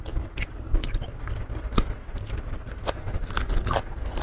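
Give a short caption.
Close-miked chewing and crunching of fried salted fish and rice eaten by hand, with many sharp, irregular mouth clicks and smacks.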